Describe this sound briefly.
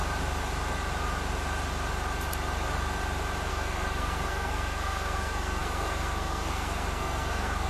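A steady low mechanical hum with faint steady whining tones above it, unchanging throughout.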